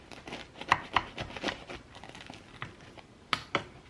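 Kitchen knife sawing through the crisp baked crust of a homemade chicken bake topped with browned Parmesan: a run of sharp crunches, loudest about a second in, then two sharper cracks near the end.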